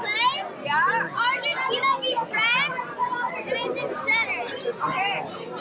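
Children's voices talking over one another, high-pitched chatter in a room.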